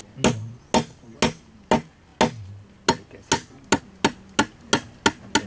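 A hand tool striking something over and over, about fourteen sharp blows at roughly two a second, coming a little faster toward the end.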